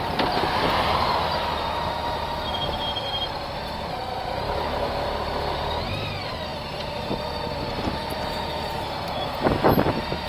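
Honda Gold Wing motorcycle running at low speed, its engine and road noise a low, steady hum through the camera's housing as it rolls off the road. A few sharp crackles near the end as the tyres reach gravel.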